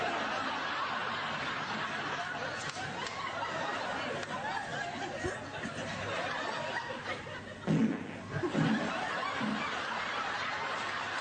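Studio audience laughing steadily, a dense crowd laugh with a few louder bursts a little past the middle.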